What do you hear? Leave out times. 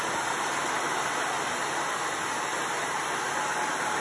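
1996 Ford F-150 engine running at a steady high idle, heard at the open engine bay as an even, unchanging drone with a hiss to it. The idle has not yet come down.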